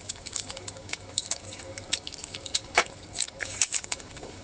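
Small sharp clicks and taps, irregular at about four a second, the loudest about three seconds in: small plastic watercolour pans being handled and set down on a table, over a faint steady hum.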